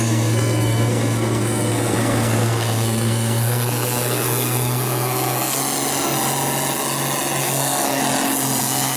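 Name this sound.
tractor engine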